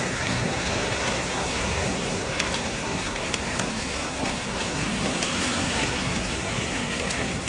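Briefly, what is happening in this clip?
Steady city-street background noise, like road traffic with faint voices.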